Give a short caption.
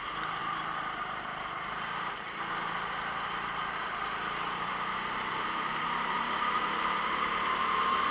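Go-kart engine running at racing speed.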